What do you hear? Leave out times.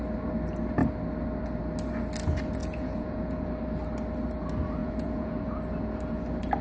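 Steady hum of an aquarium's running equipment with a constant tone, and a few light clicks and scrapes as a turtle's claws scrabble at a basking rock.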